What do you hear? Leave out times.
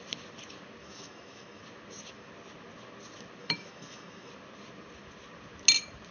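Metal spoon clinking against a glass bowl while stirring flour and curd: four sharp, ringing clinks.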